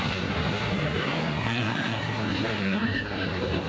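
Motocross bike engines revving and changing pitch as the bikes race along a dirt track, with an indistinct voice mixed in.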